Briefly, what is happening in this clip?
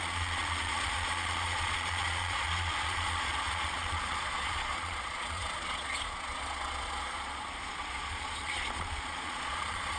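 Kart engine running at racing speed through a lap, with wind buffeting the onboard camera's microphone as a constant low rumble.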